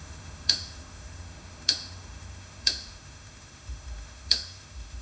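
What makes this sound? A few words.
menu click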